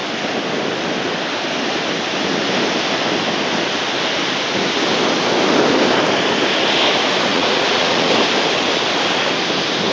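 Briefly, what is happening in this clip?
Ocean surf breaking and washing up a sandy beach.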